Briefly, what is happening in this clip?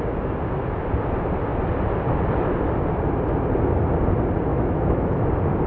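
Fagradalsfjall volcano erupting: a steady, rumbling roar of lava welling up, overflowing the crater and starting to fountain. It grows steadily louder as the lava jet rises, the build-up of one of its periodic fountaining episodes.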